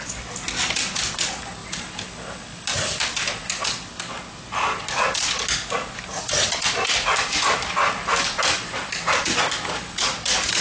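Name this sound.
dog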